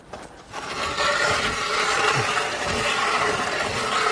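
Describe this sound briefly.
Ice auger boring into thick river ice.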